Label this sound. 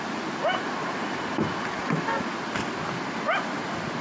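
animal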